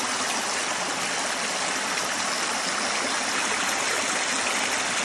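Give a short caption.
Shallow rocky hill stream running over stones and small cascades, a steady rushing trickle.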